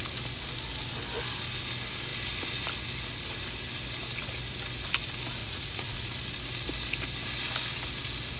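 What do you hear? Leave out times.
Meat sizzling on a grill: a steady, soft crackling hiss with a few faint clicks.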